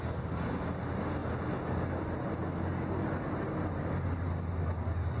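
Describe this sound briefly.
Steady road traffic noise from cars driving past on a city street.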